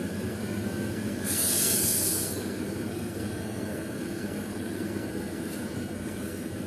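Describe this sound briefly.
A heavy truck's diesel engine running steadily.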